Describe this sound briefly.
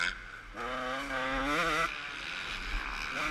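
Motocross dirt bike engine heard from on board, revving up and dropping back over and over as the rider accelerates and eases off around the track, with wind rumble on the microphone.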